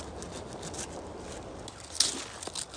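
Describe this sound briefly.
A fixed-blade knife shaves bark and wood from a birch log in repeated short scraping strokes, each peeling off a curl.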